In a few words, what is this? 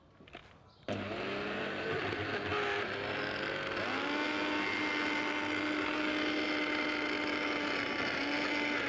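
blender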